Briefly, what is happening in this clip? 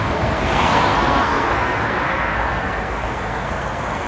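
Road traffic driving past, its tyre and engine noise swelling and fading several times.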